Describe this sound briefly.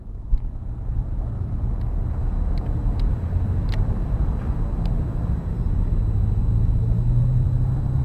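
Downtown street ambience heard while walking, dominated by a steady low rumble with motor traffic.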